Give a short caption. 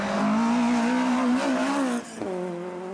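Classic rally cars' engines running hard at high revs, the pitch climbing and dropping with throttle and gear changes as each car passes. The sound changes abruptly several times as one car gives way to the next.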